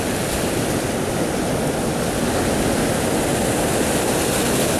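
Ocean surf breaking and washing steadily on a sandy shore, swelling a little louder about three seconds in.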